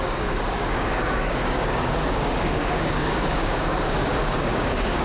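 Loud, steady background noise of a busy event hall, an even rumble and hiss with no clear voices, with one short high beep just after the start.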